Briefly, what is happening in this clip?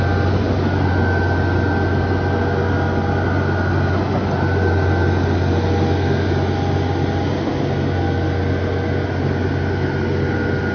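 Heavy truck engine running with a steady low hum.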